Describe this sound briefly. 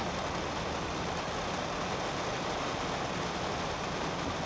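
Steady, even background noise heard inside a car's cabin.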